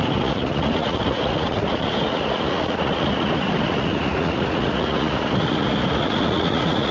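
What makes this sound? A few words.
motorcycle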